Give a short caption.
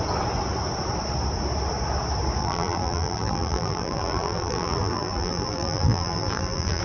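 Steady high-pitched insect chorus, with a low rumble underneath and a few short thumps scattered through it.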